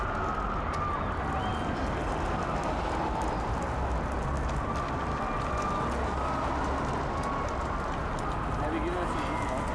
Berlin Schillingstr. - distant christmas fun fair
sound (mostly shouting girls) of the nearby christmas fun fair between tall houses at schillingstr.
Berlin, Deutschland, 11 December 2011, 18:00